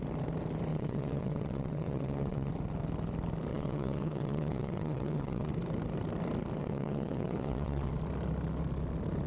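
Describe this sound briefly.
Mini bike engine running steadily under way.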